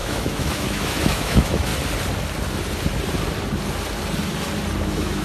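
Motorboat under way, its engine a faint steady hum beneath heavy wind buffeting the microphone and water rushing past the hull.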